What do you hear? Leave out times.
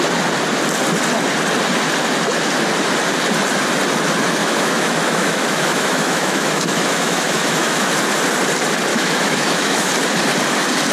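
Whitewater rapids rushing steadily around a kayak in the river, with a few faint knocks.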